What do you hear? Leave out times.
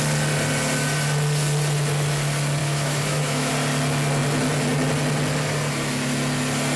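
Yamaha 115 outboard motor running steadily at cruising speed, a loud, even engine hum over the rush of water and spray.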